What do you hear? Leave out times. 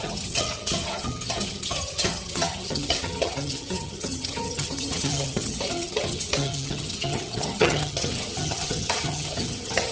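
Chopped garlic and sliced onion sizzling and crackling in hot oil in a nonstick frying pan, with a metal spoon scraping the pan as they are stirred.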